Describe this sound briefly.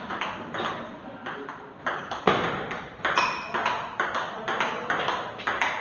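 Table tennis multiball drill: balls are fed one after another and struck back, with rapid hits of ball on bat and bounces on the table. These make a fast, steady run of sharp clicks, some with a short high ping.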